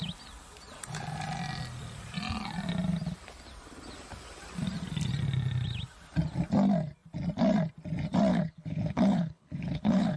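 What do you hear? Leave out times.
Big cat vocalising: long, low growls.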